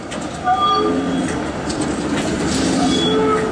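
PCC streetcar rolling past over curved track: a steady rumble of steel wheels on rail, with short high wheel squeals about half a second in and again near the end.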